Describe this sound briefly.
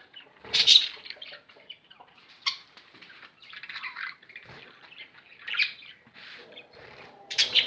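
Budgerigars chirping and chattering in uneven bursts with short pauses.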